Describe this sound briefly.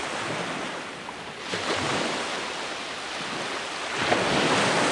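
Ocean waves breaking on a shore.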